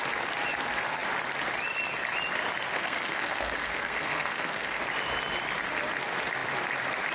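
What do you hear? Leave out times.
Large concert audience applauding steadily, with scattered cheering.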